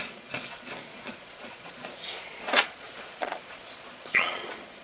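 Light metallic clicks and scraping as bolts fitted with new lock washers are handled and threaded by hand into a Willys steering knuckle's bottom bearing cap. A quick run of faint ticks at first, then a few sharper single clicks.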